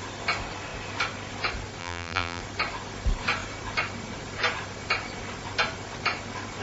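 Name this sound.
clock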